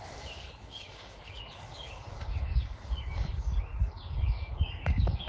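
Small birds chirping in short calls again and again, with wind buffeting the microphone in low rumbles through the second half and two sharp clicks a little before the end.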